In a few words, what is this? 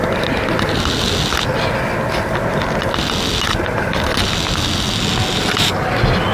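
ambient noise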